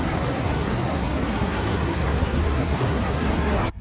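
Heavy rain pouring onto wet pavement: a loud, steady hiss that cuts off abruptly just before the end.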